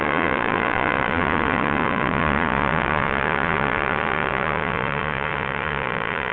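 DJI FPV drone's motors spinning 5-inch Gemfan Hurricane 51466 props: a steady propeller hum and whine over a rushing noise, its pitch sinking slightly and the level easing off a little near the end.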